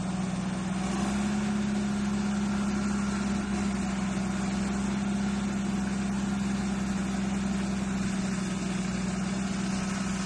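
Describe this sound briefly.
Caterpillar 518 wheeled skidder's diesel engine running with a steady, strong drone.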